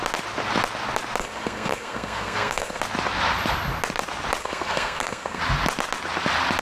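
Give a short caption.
Daytime fireworks going off in quick succession.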